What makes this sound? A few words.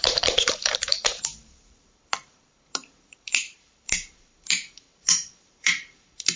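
powder scraping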